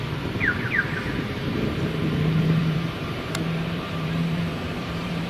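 Outdoor traffic ambience with the steady low hum of a vehicle engine running, which fades in and out. A few quick falling chirps come about a second in, and a single sharp click a little past the middle.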